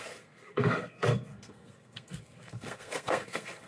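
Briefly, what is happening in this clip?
Furniture parts being unpacked and handled on a tile floor: rustling of packing material and scattered clatter, with several sharp knocks.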